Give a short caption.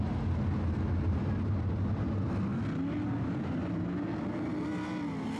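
A pack of non-wing sprint cars racing on a dirt oval, their engines running loud and continuously.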